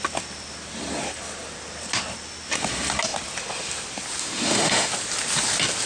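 A wild pig moving and rooting inside a wire cage trap: scattered sharp clicks and snaps at irregular intervals, a few bunched together about two and a half seconds in, with a short rustle about four and a half seconds in.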